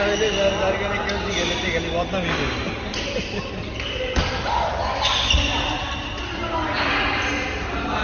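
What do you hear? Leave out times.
Badminton play on an indoor court: shoes squeaking on the floor in short bursts and sharp knocks of racket on shuttlecock, over talk from players and onlookers in an echoing hall.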